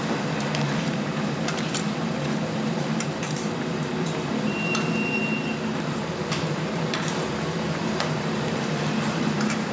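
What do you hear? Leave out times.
Busy grill kitchen: gas burners running under stainless-steel trays of simmering braised cutlassfish, with a steady hum throughout.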